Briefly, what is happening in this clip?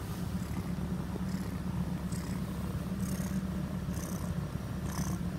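Kitten purring: a low, steady, fluttering rumble.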